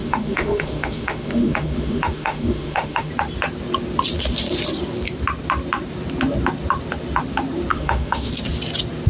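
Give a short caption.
Toothbrush bristles brushed against the microphone.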